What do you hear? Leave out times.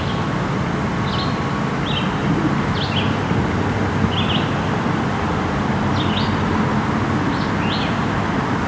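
Loaded trash-container freight train rolling past at steady speed: a continuous low rumble of the cars on the rails.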